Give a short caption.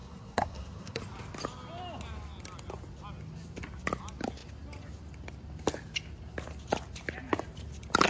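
Pickleball paddles striking a plastic ball and the ball bouncing on the hard court: sharp pocks at uneven intervals throughout.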